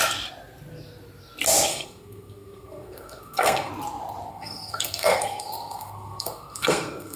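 Metal spoon clinking against a glass jug five times, about every one and a half seconds, as spoonfuls of milk are poured from a pouch and tipped into the batter, with a faint trickle of liquid between the clinks.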